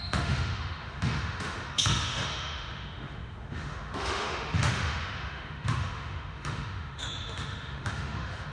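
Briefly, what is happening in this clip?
Basketballs bouncing and thumping on a hardwood gym floor during shooting practice, with short high sneaker squeaks, all echoing around a large gym.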